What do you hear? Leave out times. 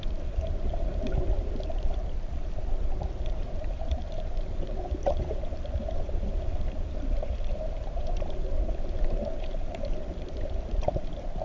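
Underwater sound picked up by a GoPro in its waterproof housing: a steady muffled water drone with scattered faint clicks.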